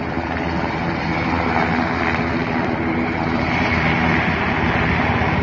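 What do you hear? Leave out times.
Military helicopter's turbine engines and rotor running, a steady drone that grows gradually louder.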